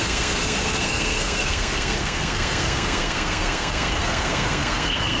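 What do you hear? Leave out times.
Wind buffeting the microphone of a camera on the roof of a moving car, over steady road and engine rumble. A thin, wavering high whistle rides on top for much of the time.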